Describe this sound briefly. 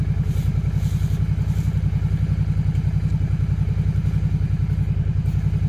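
Four-wheeler's 750 cc V-twin engine running loud and steady at an even speed, close to the microphone.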